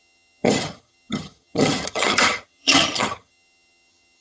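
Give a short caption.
A single click.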